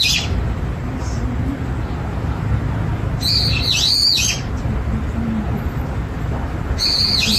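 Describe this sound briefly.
A bird calling.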